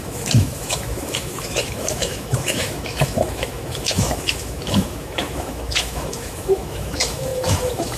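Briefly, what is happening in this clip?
Mother dog licking her newborn puppy: faint, irregular wet smacks and clicks of her tongue and mouth.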